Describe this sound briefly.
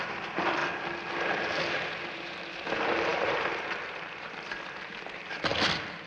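Breathing through gas-mask respirators.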